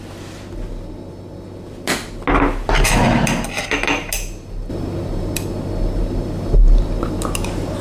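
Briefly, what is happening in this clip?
Wooden chopsticks and a spoon clicking and scraping against a ceramic dish.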